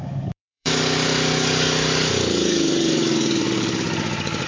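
Honda GX270 single-cylinder engine on a Baldor PC50H generator running steadily after a carburetor rebuild, which the owner says sounds amazingly well for an engine that was seized hours earlier. The sound drops out briefly about half a second in. Its pitch sags a little about halfway through.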